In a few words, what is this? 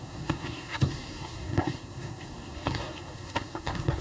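cooking utensils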